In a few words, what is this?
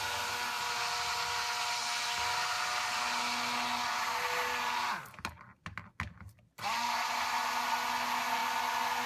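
stick blender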